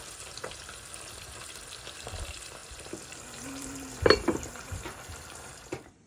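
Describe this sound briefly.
Pot of sabzi polo (Persian herb rice) sizzling and steaming on a gas hob.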